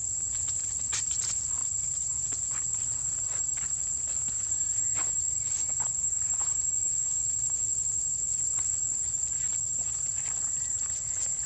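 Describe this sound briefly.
A steady, high-pitched insect drone, unbroken at one level, with faint scattered rustles of dry leaf litter.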